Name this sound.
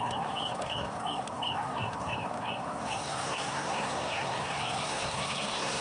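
frying food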